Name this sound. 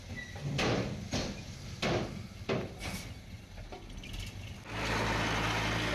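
diesel engine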